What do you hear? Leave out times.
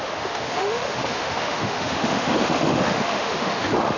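Sea surf washing and sloshing into a rocky seawater pool, with wind buffeting the microphone.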